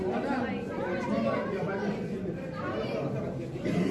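Several people talking at once in a large echoing indoor hall: steady, overlapping crowd chatter with no single voice standing out.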